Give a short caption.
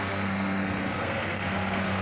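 John Deere tractor diesel engines running hard under heavy load in a tractor tug-of-war. The engine note is steady.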